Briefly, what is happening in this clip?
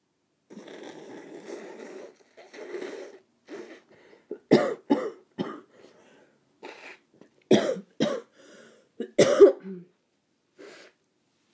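A person with a cold coughing: about eight short, sharp coughs, some single and some in quick pairs, with a stretch of rough breathing between the first cough and the rest.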